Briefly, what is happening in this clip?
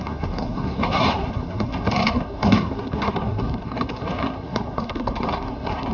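Bicycle riding over city pavement, heard through a GoPro Hero 2 mounted on the bike: steady irregular rattling and clicking from the bike and camera mount over a low road rumble.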